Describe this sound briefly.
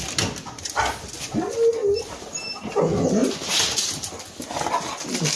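Dogs whining, a few short rising-and-falling whines, over scattered rustles and knocks.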